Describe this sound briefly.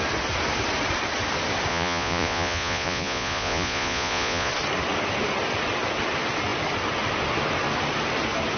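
Heavy rain and muddy floodwater rushing down a village road, a typhoon mudflow, making a steady unbroken rushing noise.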